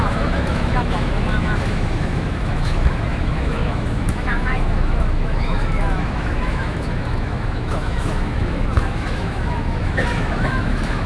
Yongkang Park, Taipei City - Holiday in the Park
Holiday in the Park, A lot of tourists, The sound of children playing games
Sony PCM D50+ Soundman OKM II
Taipei City, Taiwan, 27 April